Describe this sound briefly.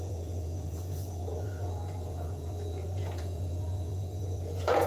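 Scattered clinks and knocks of a blender jar and a tall glass against a stone countertop as banana shake is poured.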